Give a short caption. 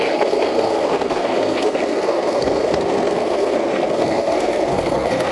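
Urethane longboard wheels rolling fast over rough pavement.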